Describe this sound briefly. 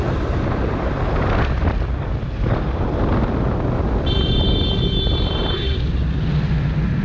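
Maxi-scooter engine running under heavy wind noise on a helmet-camera microphone while riding through traffic.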